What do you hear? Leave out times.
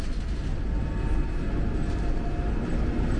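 City bus in motion heard from inside the cabin: a steady low rumble of engine and road noise, with a faint whine that rises and falls in pitch.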